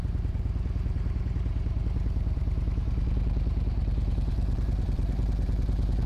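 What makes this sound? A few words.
motorcycle engine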